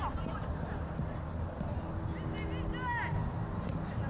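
Football players calling out during open play, with one louder, high-pitched shout about three seconds in and a sharp thud of the ball being kicked near the end.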